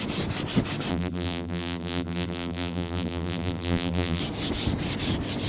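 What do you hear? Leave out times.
Whiteboard eraser rubbing marker off a whiteboard in quick, repeated back-and-forth strokes, faint.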